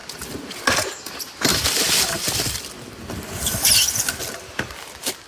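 Stunt kick scooter clattering on asphalt: one sharp clack about a second in, the loudest sound, then about a second of wheels rolling and scraping, with a few lighter knocks near the end.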